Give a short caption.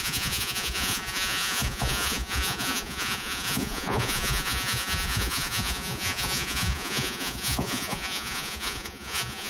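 Gloved hands working the dismantled metal secateurs against a wooden workbench.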